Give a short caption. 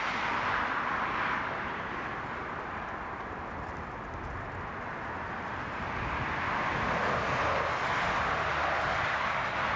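Airbus A330's twin turbofan engines, a steady jet roar during the landing rollout.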